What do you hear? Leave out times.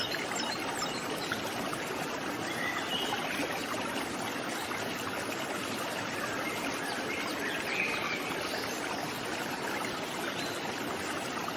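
A steady rushing hiss throughout, with short bird chirps scattered over it.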